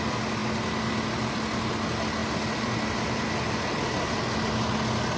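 Steady low hum of an idling engine, even in level throughout.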